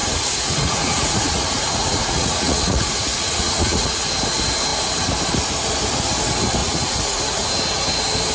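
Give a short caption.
Steady steam hiss in the cab of Southern Railway 4501, a 2-8-2 Mikado steam locomotive.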